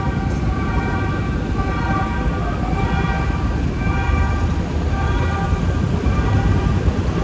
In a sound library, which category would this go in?
Soundscapes > Urban